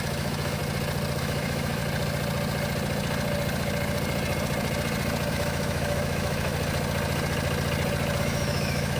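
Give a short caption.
Power tiller's single-cylinder diesel engine running steadily as the tiller drives along, its pitch and level holding constant.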